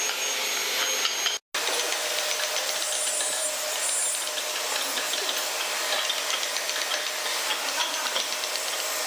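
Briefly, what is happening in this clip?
Thin pointed steel carving tool scraping and picking at a small hardwood carving held in a metal vise: a continuous fine scratching full of tiny clicks.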